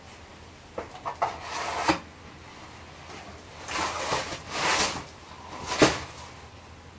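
A wide drywall taping knife spreading and scraping joint compound across a ceiling in several short strokes, with a sharp click about six seconds in.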